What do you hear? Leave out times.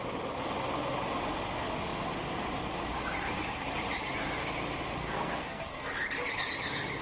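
A go-kart at racing speed, heard from on board, its motor running hard with tyre and road noise.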